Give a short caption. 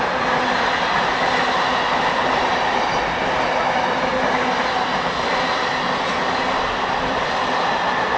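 Intermodal container freight train of mostly empty flat wagons rolling steadily past, a continuous rumble of wheels on rail.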